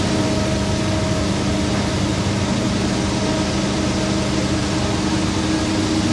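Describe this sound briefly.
Machinery of a plastic film recycling and pelletizing line running: a steady mechanical hum with a held drone on top.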